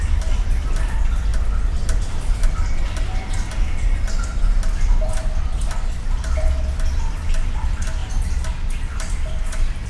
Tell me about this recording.
Trekvlietplein railway bridge after the rain, Den Haag